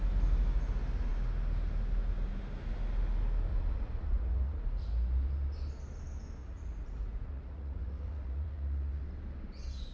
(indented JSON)
{
  "date": "2011-09-30 13:15:00",
  "description": "Brussels, Rue Bosquet, birds in a cage",
  "latitude": "50.83",
  "longitude": "4.35",
  "altitude": "68",
  "timezone": "Europe/Brussels"
}